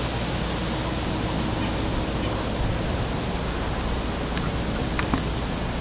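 Steady, low outdoor background hiss with no clear source, broken by a few faint clicks about four and a half seconds in.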